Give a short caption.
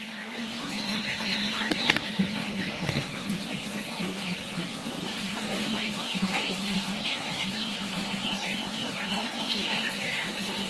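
A flock of young country chickens (nati koli) and chicks calling together, a continuous chatter of many overlapping short, high peeps and clucks, over a steady low hum.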